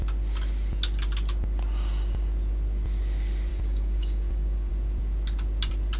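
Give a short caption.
Computer keyboard keystrokes and mouse clicks, scattered and irregular.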